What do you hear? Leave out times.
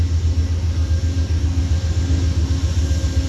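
Amtrak diesel locomotive running steadily beside the platform: a loud, steady low drone with a rapid flutter and a few steady higher tones over it.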